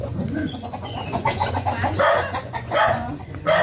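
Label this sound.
animal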